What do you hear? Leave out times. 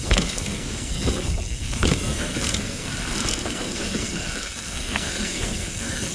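Trek Remedy full-suspension mountain bike ridden fast down a dirt trail, heard from a helmet chin-mounted camera: constant wind rush and tyre noise, with frequent sharp knocks and rattles from the bike over bumps and roots.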